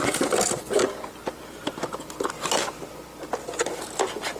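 Irregular plastic clicks, knocks and rustling as the media basket of an AquaClear hang-on-back aquarium filter is handled and a mesh bag of filter media is pushed into it by hand.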